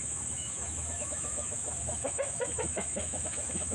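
Rooster clucking: a quick run of about six short clucks a little over two seconds in, over a steady high-pitched buzz.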